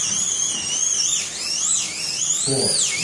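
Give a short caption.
Electric slot cars racing on a multi-lane track, their motors whining high, rising and falling over and over as they speed up and slow through the corners.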